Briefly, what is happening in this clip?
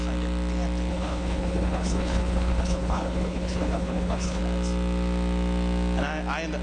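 Loud, steady electrical mains hum on a meeting-room microphone and sound system: a low buzz with a stack of steady overtones. Faint distant voices murmur under it now and then.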